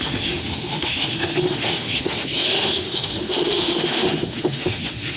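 Scraping and rustling of a new pleated cabin air filter being slid into the BMW X5 E53's plastic filter housing, its frame rubbing along the plastic, with a few light clicks. The scraping is loudest a little past the middle.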